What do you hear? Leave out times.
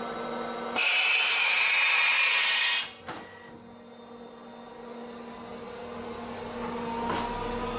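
Nomura NN-32YB2 CNC lathe running through a machining cycle, with a steady motor and spindle hum.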